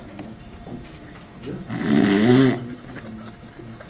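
A man laughing: one loud, rough burst of laughter about halfway through, lasting under a second.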